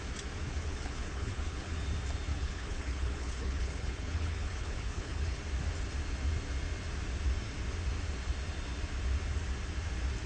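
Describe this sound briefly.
Cabin noise of a McDonnell Douglas MD-83 taxiing: a steady low rumble from the rolling airliner and its rear-mounted jet engines at taxi power, with a faint steady hum above it.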